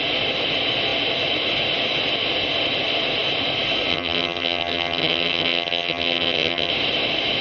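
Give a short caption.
Steady, loud engine and airflow noise of a small aircraft in flight, heard from inside the cockpit, with a faint steady whine over it.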